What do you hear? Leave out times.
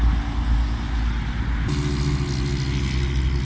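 Vehicle engine running steadily with a deep rumble.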